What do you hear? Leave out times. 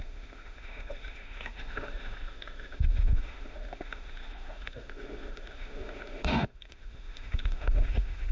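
Muffled underwater water noise with gurgling, picked up by a camera in a waterproof housing below the surface.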